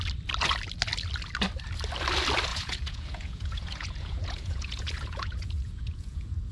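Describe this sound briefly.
Muddy water being stirred and splashed by hands in irregular sloshing bursts.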